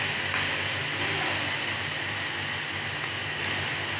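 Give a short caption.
Chopped garlic sizzling steadily in hot oil in a kadhai (wok) as it is stirred with a wooden spatula.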